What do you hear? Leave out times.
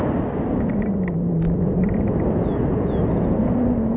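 Wind rushing over the microphone in paragliding flight: a loud, steady rumble with a faint low pitch that drifts up and down.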